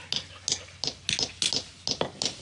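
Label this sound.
hammer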